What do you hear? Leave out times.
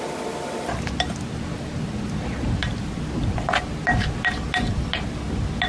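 Wooden spatula clinking and scraping against a glass mixing bowl while egg salad is scraped out onto bread.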